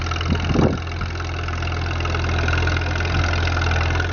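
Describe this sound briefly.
Vintage cable-controlled crawler bulldozer working: its engine runs steadily while the steel tracks and blade gear clank and knock.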